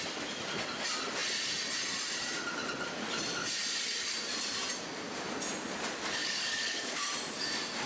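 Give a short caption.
Freight train cars rolling past: a steady loud din of steel wheels on the rails, with short high-pitched wheel squeals coming and going throughout.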